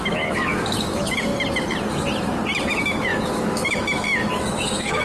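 Birds chirping: runs of short, quick chirps that come back every second or so over a steady outdoor background.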